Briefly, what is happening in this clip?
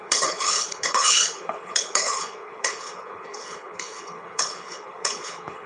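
A metal spoon clinks and scrapes against a steel cooking pot and a bowl while thickened milk is ladled out: a run of irregular clatters.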